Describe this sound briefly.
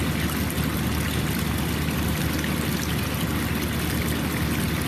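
Small pump-fed garden waterfall: a thin sheet of water pouring off a pond-liner lip and splashing steadily into the pond below.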